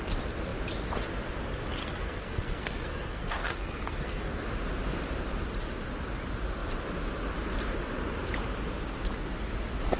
audresseles, meeresufer bei ebbe, spaziergang
gang durch und über schlickigen sand, nasse felsen, muschelreste, kleine steine be ebbe
fieldrecordings international:
social ambiences, topographic fieldrecordings